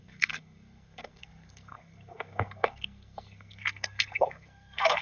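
Muddy, soapy water sloshing and splashing in a basin as a toy figure is dunked and rubbed by hand: soft, irregular splashes, busier in the second half, with a louder splash near the end.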